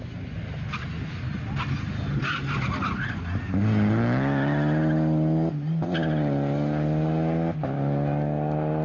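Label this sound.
rally car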